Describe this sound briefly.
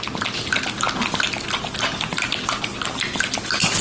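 A Maltese dog lapping water from a non-spill bowl with a floating disc: a quick, steady run of small wet laps and clicks.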